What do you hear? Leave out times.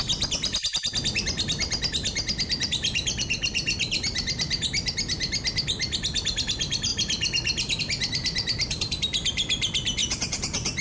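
Lovebird calling. It begins with dense chattering.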